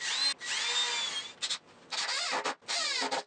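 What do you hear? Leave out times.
Cordless driver driving screws into a plywood cabinet in a series of short motor whines, about six in all, each stopping as a screw is run home.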